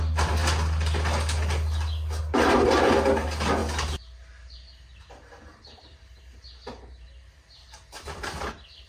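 Potatoes being handled for weighing: rustling and knocking over a steady low rumble, with a loud rustling clatter about two seconds in. The sound then cuts off suddenly to quiet, with faint bird chirps and a few light clicks.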